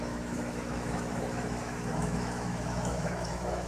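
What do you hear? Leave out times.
Aquarium pump humming steadily, with water bubbling and running.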